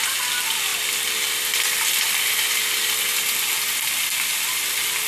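Shrimp, cod and broccoli sizzling in a hot nonstick skillet with a light coat of cooking spray: a steady frying hiss with a few faint crackles a little under two seconds in.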